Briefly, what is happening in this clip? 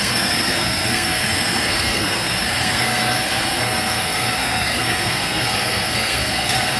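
Manitowoc commercial ice machine running: a steady mechanical hum and rush with a few faint steady tones.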